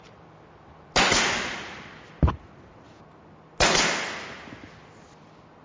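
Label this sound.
nail gun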